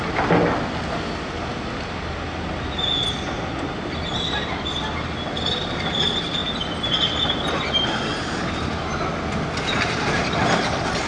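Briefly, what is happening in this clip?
Tracked excavator's diesel engine running steadily as it works.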